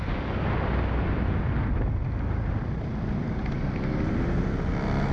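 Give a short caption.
CFMOTO CForce 625S ATV's single-cylinder engine running as the quad is ridden along a muddy track.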